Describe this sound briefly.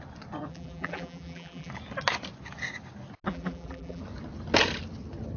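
Hens' beaks pecking pumpkin pie out of an aluminium foil pie tin.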